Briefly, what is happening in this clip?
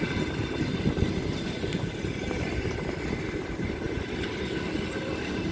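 Russian Railways passenger coaches rolling past the platform, a steady rumble of wheels on the rails.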